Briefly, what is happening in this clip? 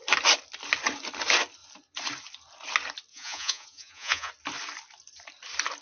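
A bare hand squishing and mixing raw goat liver pieces with spice powders in a plastic bowl.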